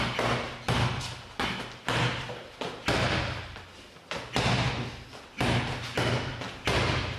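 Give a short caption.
Gloved punches landing on a shaped heavy boxing bag.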